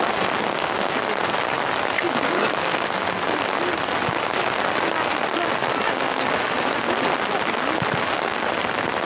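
Rain falling, many small drop ticks over a steady soft hiss.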